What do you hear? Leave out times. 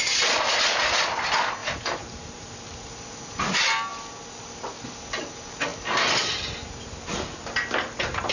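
Coal being shovelled into a steam locomotive's firebox.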